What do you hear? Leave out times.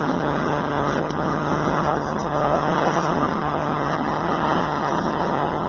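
Wind and road noise rushing in through an open window of a moving car, a steady rush with a low engine hum beneath it.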